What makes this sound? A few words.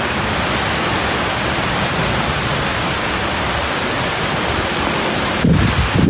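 rain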